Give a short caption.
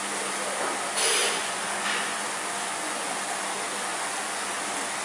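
Hunter SmartWeight wheel balancer spinning a tyre under its lowered hood.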